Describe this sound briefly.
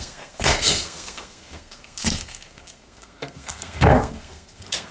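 Irregular knocks and bangs.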